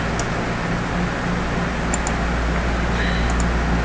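Steady low electrical hum and hiss, with a few light computer mouse clicks in pairs, about three pairs over the few seconds.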